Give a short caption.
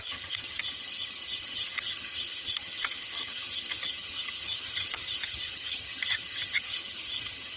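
Red-breasted nuthatch calling: short, sharp notes at irregular intervals over a steady hiss.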